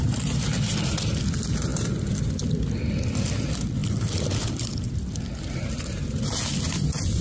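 Dry leaf litter and twigs crackling and rustling as a large porcino is worked loose by hand and pulled from the forest floor, with a few sharp snaps that come thicker near the end.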